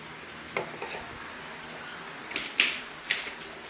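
Several sharp clicks and knocks, irregularly spaced, the loudest about three seconds in.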